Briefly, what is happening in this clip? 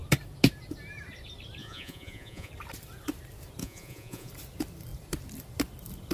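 Sharp slaps and knocks of hands working bread dough in a large aluminium bowl.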